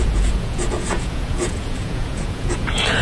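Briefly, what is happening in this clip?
Marker pen writing on paper: faint, short scratching strokes.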